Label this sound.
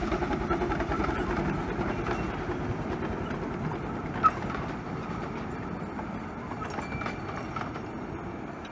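steam train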